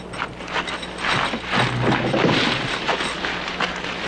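People scrambling about inside a car and climbing out: irregular shuffling, bumps and rustling, with a short vocal grunt about two and a half seconds in.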